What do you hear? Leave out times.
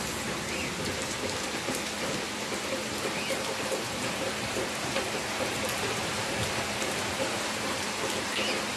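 Heavy rain falling steadily, a constant hiss with many scattered individual drop hits.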